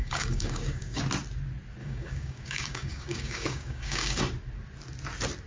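Plastic shrink-wrap on a Blu-ray steelbook being picked open and torn by fingers: a few short, faint crackles and rips spaced out, with quiet between.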